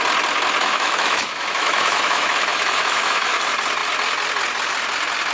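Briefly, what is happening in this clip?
A vehicle engine idling steadily.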